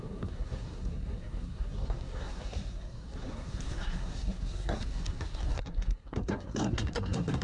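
Wind buffeting the microphone over water slapping against a small boat's hull as a fish is netted alongside. About five and a half seconds in, a run of sharp knocks and thumps as the landing net with the fish is hauled over the gunwale onto the deck.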